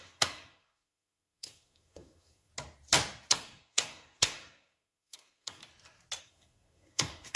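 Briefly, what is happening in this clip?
Hand impact driver struck with a mallet to tighten the Phillips-head screws of a Triumph 650 timing cover: sharp metallic knocks in short runs of three to five blows, with a brief pause between runs as the driver moves to the next screw.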